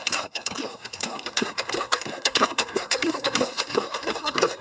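Hand priming pump on a shallow tube-well irrigation pump being worked, with a quick, irregular clatter and water gurgling as water poured into the pipe is drawn up to prime the pump before the diesel engine starts.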